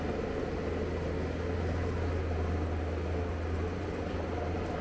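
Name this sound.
excavator engine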